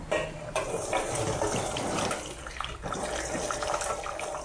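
Homemade chicken broth being strained: liquid pouring and splashing through a slotted spoon into a pot, with a few small knocks.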